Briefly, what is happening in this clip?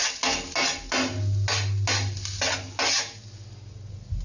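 A utensil scraping and stirring chopped garlic around a preheated, oil-free stainless-steel Saladmaster skillet.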